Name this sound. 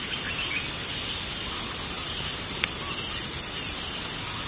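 insects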